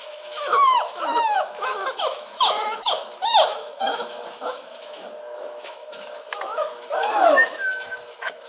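Basset hound puppies whining and howling: a cluster of short cries that bend and fall in pitch in the first half, then one longer cry about seven and a half seconds in. Light ticks and rustles near the end.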